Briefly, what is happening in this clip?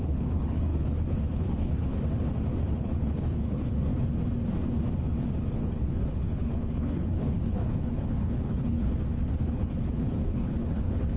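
Narrow-gauge train running steadily, a continuous low rumble with a faint steady hum and no sudden knocks or changes.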